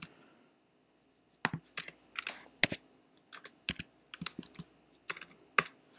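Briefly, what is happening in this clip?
Typing on a computer keyboard: scattered keystrokes.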